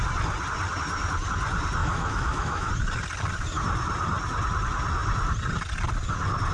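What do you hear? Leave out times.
Cordless drill spinning a K-Drill ice auger through lake ice.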